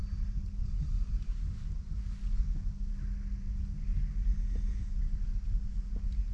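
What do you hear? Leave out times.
Steady low rumble of wind and movement on the camera's microphone while a man wades through a shallow river in chest waders.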